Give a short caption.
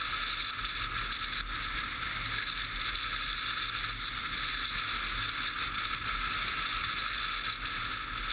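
Motorcycle riding at steady highway speed: steady wind noise over the camera's microphone, with the engine running underneath.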